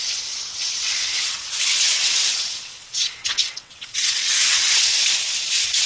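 Boxwood hedge leaves and twigs rustling and crackling in bursts as a Lakeland terrier puppy tugs and shakes the branches, with a short lull about halfway through.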